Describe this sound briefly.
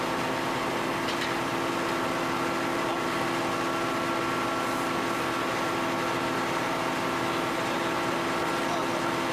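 Hydraulic power pack of an H-beam pile extractor running steadily, an engine-driven pump with a constant whine over a dense mechanical hum.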